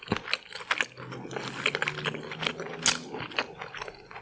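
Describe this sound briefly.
Close-miked chewing of king crab and lobster meat, with crunching and wet mouth sounds.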